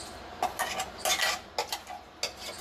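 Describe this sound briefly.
A spoon scraping and knocking inside a stainless-steel mixer-grinder jar as thick chutney is emptied out. The sound is irregular metallic clicks and scrapes, some coming in quick clusters.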